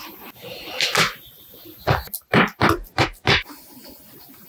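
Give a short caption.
Hands working a buttered sheet of bread dough on a pastry board: faint rubbing as the butter is spread.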